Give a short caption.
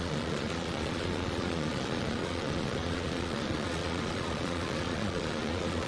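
Steady, even rushing background noise with no distinct events and a faint steady hum.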